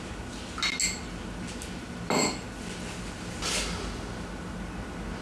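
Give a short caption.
A spoon clinking against a drinking glass of yogurt.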